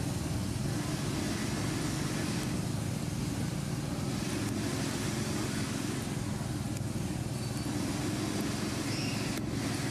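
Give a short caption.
A steady low drone of a running engine, unchanging in level, with no distinct events.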